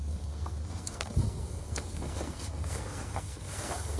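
Light handling noise as a metal pin is slid into a layout blind's door frame: a few faint clicks and a small thump about one and a half seconds in, with fabric rustling, over a steady low hum.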